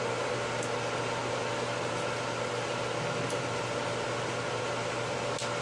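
A steady background hum, with a few faint clicks and then one sharp click near the end as a fuel-injector retainer clip is snapped into place on a 3.8L V6 fuel rail.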